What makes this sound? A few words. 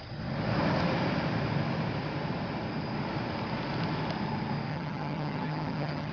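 truck engine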